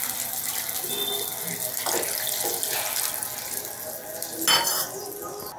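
Water with vegetables heating in a kadhai on a gas flame, a steady bubbling hiss with faint small ticks. A single sharp knock about four and a half seconds in.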